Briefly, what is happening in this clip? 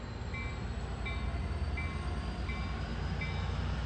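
Metrolink commuter train's diesel locomotive pulling in.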